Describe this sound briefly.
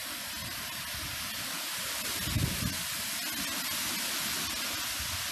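Cyclone wind and rain: a steady hiss of wind-driven rain and wind.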